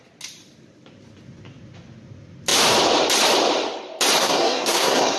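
Rock Island Armory AL9.0 9mm six-shot revolver fired in quick succession in an indoor range: five shots about half a second apart, each echoing off the lane. A light click comes before the shooting starts.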